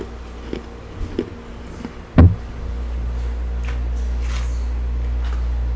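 Handling noise from a desktop microphone: light taps and rustles, then a loud thump about two seconds in as it is set down on a hard surface, followed by a steady low hum.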